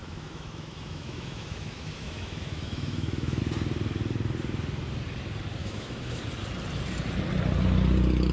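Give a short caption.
Street traffic.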